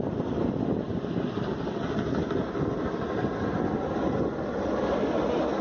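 Helicopter running, its rotor and engine making a steady, loud, dense noise.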